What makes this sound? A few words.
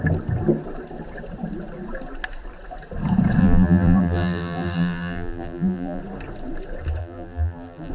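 scuba regulator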